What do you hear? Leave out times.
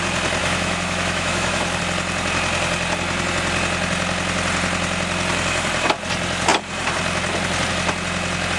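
John Deere 310A backhoe's 4219DT 3.6-litre four-cylinder diesel engine running steadily.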